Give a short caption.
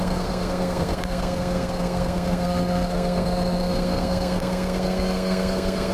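Suzuki GSX-R 1000 inline-four engine running at highway cruising speed.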